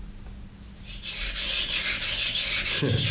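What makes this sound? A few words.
whetstone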